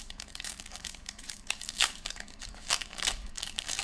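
Foil wrapper of a Panini Prizm football card pack crinkling in the hands as it is handled and worked open: irregular sharp crackles, the loudest about two seconds in.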